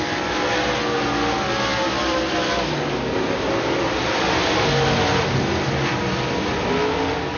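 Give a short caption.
Several dirt-track modified race cars running hard around the oval, their engine notes rising and falling in pitch as they pass and overlap.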